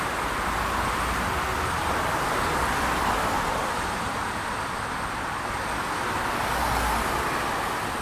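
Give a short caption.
City road traffic.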